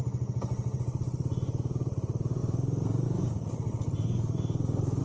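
Bajaj Dominar 400's single-cylinder engine running steadily while riding, a fast, even exhaust beat heard from the rider's position.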